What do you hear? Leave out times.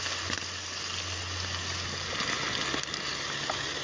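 Bacon and eggs frying in a steel pan over a campfire, sizzling, with a wooden spatula stirring and scraping in the pan.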